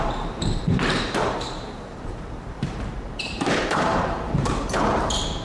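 A squash rally: sharp, echoing cracks of the ball struck by rackets and hitting the court walls at an irregular pace, with a lull in the middle and a quicker run of shots near the end. Short high squeaks of court shoes on the floor come in between the shots.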